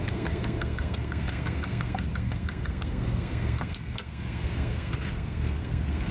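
A fork beating eggs in a plastic bowl, clicking against the bowl about six times a second, stops about three seconds in; a few single clicks follow. A steady low rumble runs underneath.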